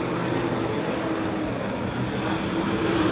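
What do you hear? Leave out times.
Race truck engines of a pack of sport trucks running at speed around an oval track, a steady blended engine sound with pitch drifting up and down as the trucks pass.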